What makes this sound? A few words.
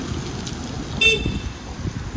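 car horn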